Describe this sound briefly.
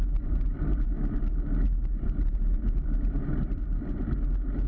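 Steady engine and road rumble of a car driving along, with no sudden changes.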